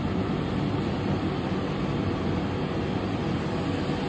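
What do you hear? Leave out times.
Fire trucks' diesel engines idling steadily in the station bays, a low, even engine rumble.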